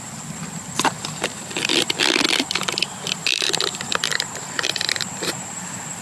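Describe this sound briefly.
Handling noise: a handful of short rustling, rubbing bursts close to the microphone.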